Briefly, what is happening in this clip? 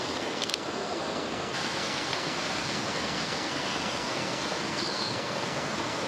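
Steady rush of flowing water, an even hiss with no breaks.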